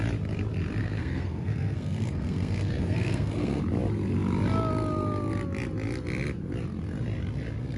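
Several racing quad (ATV) engines revving as the quads ride past. About halfway through, one engine's note falls steadily in pitch.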